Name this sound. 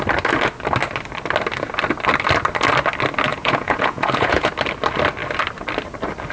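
plastic bag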